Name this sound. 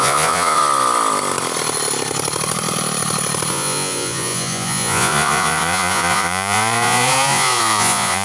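chainsaw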